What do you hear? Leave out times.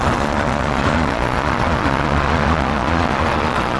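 Distant road traffic: a steady rush of noise, with engine tones rising and falling as several vehicles pass.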